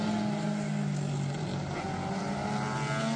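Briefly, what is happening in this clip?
Under-2-litre vintage sports car engines running hard on track.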